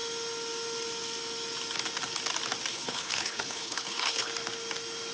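Bauer 3.5-gallon cordless wet/dry shop vacuum running with a steady whine as it sucks up stainless steel screws, which clatter through the hose in a burst of rapid clicks from about one and a half seconds in until about four and a half seconds in.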